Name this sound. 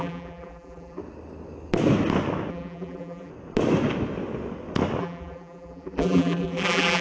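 fireworks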